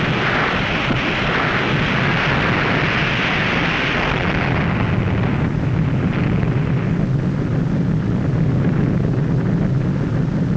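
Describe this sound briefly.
Roar of an underwater atomic bomb blast.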